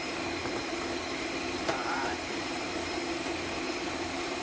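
Kenwood stand mixer running at speed, its whisk beating thickened evaporated milk in a stainless steel bowl: a steady, noisy motor drone. There is a brief knock about two seconds in.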